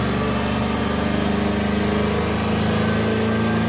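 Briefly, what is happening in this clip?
Chevrolet Avalanche's 5.3-litre V8 running steadily with the automatic transmission in gear, heard from underneath during a check for transmission noise after a flush with commercial fluid.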